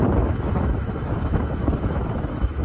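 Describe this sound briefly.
Motorcycle engine running with road and wind noise while riding.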